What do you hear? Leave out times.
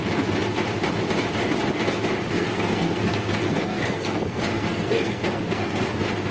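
Loud, steady drone of commercial kitchen equipment: the exhaust hood fan running together with the gas burner under the kadai of frying oil.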